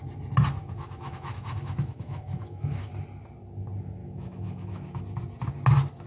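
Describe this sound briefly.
Small kitchen knife cutting slits into a whole apple on a plastic cutting board: faint scratching, rubbing strokes of the blade through the fruit.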